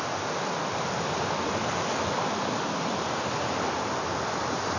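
Steady rushing of wind and sea surf, with wind buffeting the microphone.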